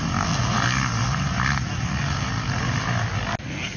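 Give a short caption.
Several dirt bikes racing on a motocross track, their engines revving up and down as they pass.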